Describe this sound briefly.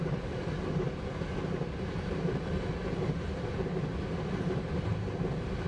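Empty oil tank cars of a freight train rolling past at a steady speed: a continuous rumble with the clatter of steel wheels on the rails.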